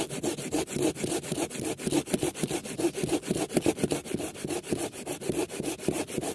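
Bahco Laplander folding saw cutting through a thick log with quick, even back-and-forth strokes.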